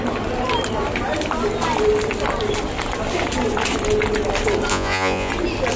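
Voices of people talking in the background, not close to the microphone, with scattered sharp crackles from the wood fire under the cooking pot.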